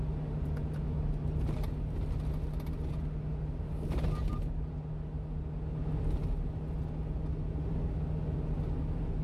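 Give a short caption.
Steady engine drone and road rumble inside the cab of a one-ton refrigerated box truck cruising on an expressway.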